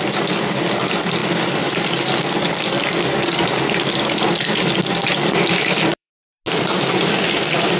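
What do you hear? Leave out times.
Chicken pakoda pieces deep-frying in hot oil in a kadai.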